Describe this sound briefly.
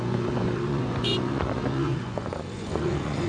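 Honda motorcycle's single-cylinder engine running at a steady speed on a sandy track, heard from the rider's seat.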